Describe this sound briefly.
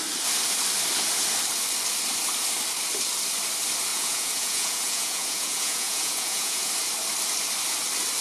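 Thin waterfall splashing steadily off a rock ledge onto the rocks below.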